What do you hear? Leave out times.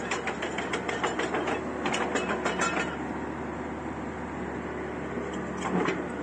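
Hitachi Zaxis 60 mini excavator's diesel engine running steadily while the machine travels and turns, its steel tracks clanking and rattling in spells.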